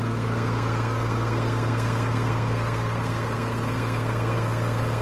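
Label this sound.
tractor engine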